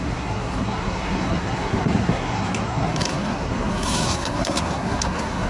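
Crisp crunching as teeth bite into a deep-fried spring roll about three and a half seconds in, several sharp crackles over a second or so, over a steady hum inside a car. A brief low sound comes about one and a half seconds in.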